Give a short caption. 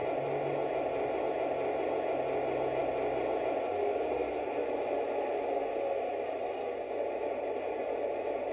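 Lionel RailSounds diesel engine sound for a GE U-33C locomotive playing through the model's freshly replaced speaker, clean and without crackle.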